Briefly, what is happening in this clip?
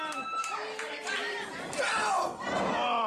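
Crowd of wrestling fans shouting and yelling over one another, many voices at once.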